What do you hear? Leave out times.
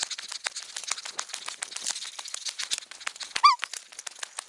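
Dense crackling and scraping clicks throughout.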